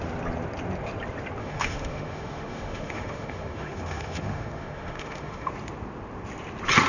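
A kitchen knife cutting raw seafood on a wooden chopping block: a few faint taps over a low steady background noise, then a short louder clatter near the end as the pieces are pushed off the block into a ceramic bowl.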